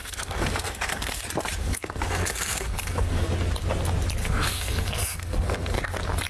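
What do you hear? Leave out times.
Close-miked chewing and mouth sounds of a person eating soft cream-filled pastries: dense wet clicks and crackles throughout, over a steady low rumble.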